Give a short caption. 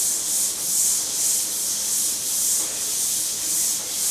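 Wooden-backed duster being rubbed back and forth across a chalkboard to wipe off chalk.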